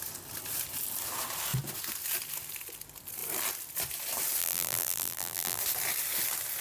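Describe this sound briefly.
Bubble wrap crinkling and crackling as a utility knife slits it and it is pulled away from a cardboard box.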